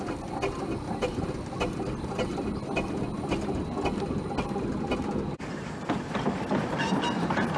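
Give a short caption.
Steam traction engine running slowly.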